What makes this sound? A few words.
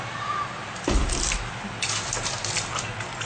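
food handling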